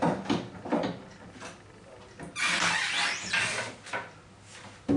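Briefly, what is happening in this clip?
Kitchen handling sounds: a run of irregular knocks and clatter.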